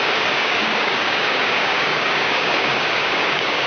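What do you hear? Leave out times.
Heavy rain pouring steadily onto plants and paving, a dense, even hiss.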